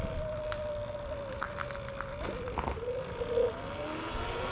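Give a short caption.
Sur Ron X electric dirt bike at low speed: the electric motor's whine wavers up and down in pitch.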